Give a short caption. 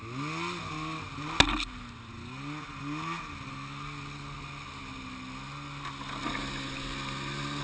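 Polaris two-stroke snowmobile engine running at steady throttle along a snowy trail.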